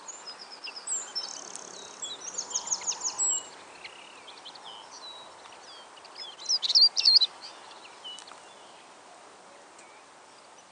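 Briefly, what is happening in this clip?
Songbirds singing on open heath: short, bright, high-pitched phrases and rapid trills.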